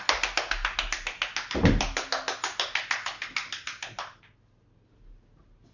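One person clapping hands rapidly and evenly, in encouragement, stopping a little before four and a half seconds in; a single low thump about one and a half seconds in.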